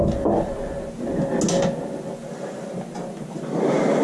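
A few sharp clicks and one short, bright metallic scrape from a screwdriver and screw working at the metal fan housing, then softer handling rustle.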